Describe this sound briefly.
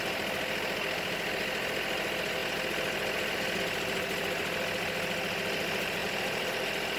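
Tractor engine running steadily under load, driving a chaff cutter that chops rice straw and blows the chaff out: a loud, even machine drone with a constant high whine.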